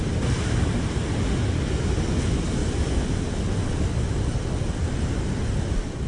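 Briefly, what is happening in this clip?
Wind rumbling on the microphone over the steady wash of surf breaking on a beach.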